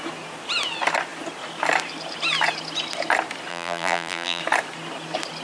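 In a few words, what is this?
horse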